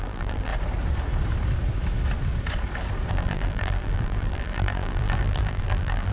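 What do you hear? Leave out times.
Wind buffeting the microphone of a riding cyclist's camera: a deep, steady rumble with many small crackles.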